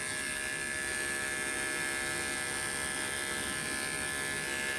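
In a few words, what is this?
hair clippers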